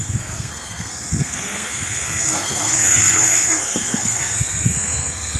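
Small electric RC helicopter (WLtoys V911S) in flight, its motor and rotor giving a thin high whine that wavers in pitch with the throttle and grows louder about two and a half seconds in. Low rumbles of wind on the microphone underneath.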